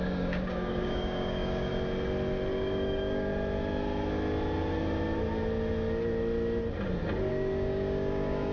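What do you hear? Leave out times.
A 1991 Holden VN Commodore Group A touring car's 5.0-litre V8, heard from inside the cabin under racing load.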